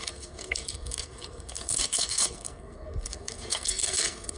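Crinkly foil wrapper of a taso pack being torn and pulled open by hand, crackling sharply in two bursts, about two seconds in and again near the end.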